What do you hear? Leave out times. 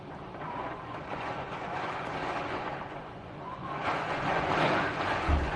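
Heavy rain and hail driven by strong wind.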